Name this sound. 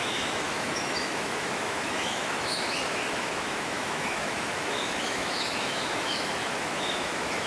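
ambience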